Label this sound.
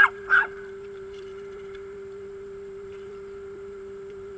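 dog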